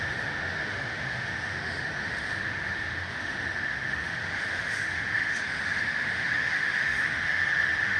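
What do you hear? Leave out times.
Floating pier pontoon creaking against its steel pile and rubber fenders as it rides the water.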